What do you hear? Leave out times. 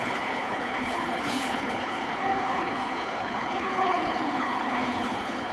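Tsukuba Express electric commuter train running at speed, heard from inside its rear cab. A steady rumble of wheels rolling on the rails, with a few faint clicks, easing slightly in loudness over the stretch.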